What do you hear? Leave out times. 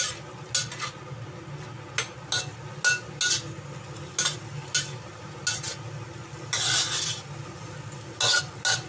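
Stir-frying in a wok: a utensil scrapes and taps irregularly against the pan as opo squash and ground pork are tossed, with a few longer scraping strokes and a light sizzle. A steady low hum runs underneath.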